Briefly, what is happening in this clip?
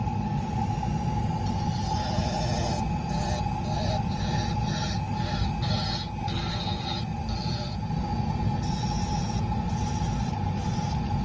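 Rotary carving tool on a flexible shaft running steadily with a constant motor whine, its Kutzall burr grinding into cottonwood to hollow out a carved flower.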